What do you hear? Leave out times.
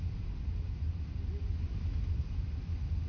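Steady low rumble of cabin noise inside a four-engine Airbus A380 as it taxis, its engines and airframe heard from the passenger seat.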